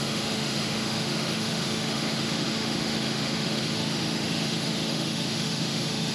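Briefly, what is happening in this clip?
Portable band sawmill running steadily under load, its engine working as the band blade cuts a board off a pine cant.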